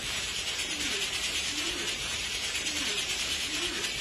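Steady, rapid mechanical clicking and rattling, with a fainter lower sound repeating about once a second.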